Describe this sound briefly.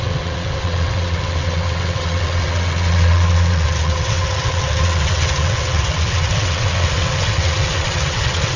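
Rice combine harvester running steadily as it harvests: a continuous low engine hum with a faint steady whine above it.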